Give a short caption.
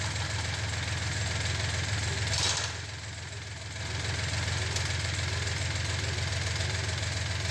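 Yanmar D36 diesel outboard motor running on a test stand with its propeller turning in open air.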